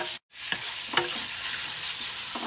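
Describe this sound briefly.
Diced raw meat frying in oil in a nonstick frying pan, stirred with a wooden spatula: a steady sizzle with scattered scrapes and taps of the spatula against the pan.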